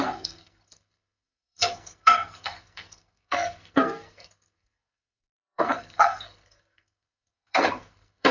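Wooden spatula stirring and scraping sliced chillies and garlic through hot oil in a non-stick wok, in short clusters of strokes with pauses between, the food sizzling lightly as it is moved.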